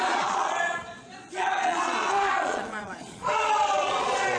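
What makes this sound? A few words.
crowd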